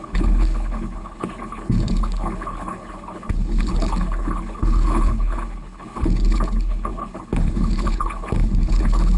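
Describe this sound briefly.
A canoe being hauled by hand through a shallow, stony river: water runs and splashes along the hull throughout.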